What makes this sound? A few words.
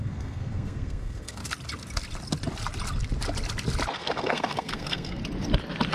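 wind and water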